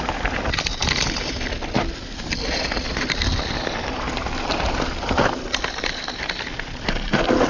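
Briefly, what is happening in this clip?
Mountain bike running fast down a loose gravel trail: tyres crunching over stones with the bike rattling and many sharp clicks of gravel and bumps, and wind buffeting the microphone in a low rumble.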